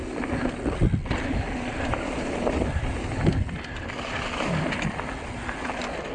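Hardtail mountain bike rolling fast down a dirt trail: steady tyre noise on the ground, broken by a few sharp knocks and rattles as it goes over bumps, about half a second in and again about three seconds in.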